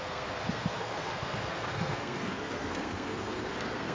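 Southern Bug river water rushing steadily over rocks in a shallow stretch.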